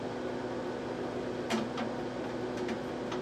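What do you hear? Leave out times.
Cooling fans of a Tektronix Type 555 vacuum-tube oscilloscope running with a steady, noisy hum.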